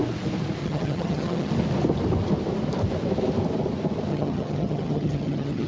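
Fireworks going off: a dense, continuous rumble of bursts with many small crackles over it.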